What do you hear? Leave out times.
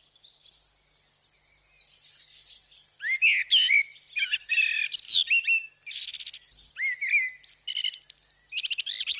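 A songbird singing.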